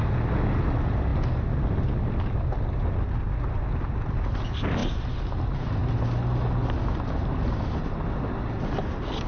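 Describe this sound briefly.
A vehicle engine running steadily with a low hum, wind buffeting the microphone over it, and a few brief thumps.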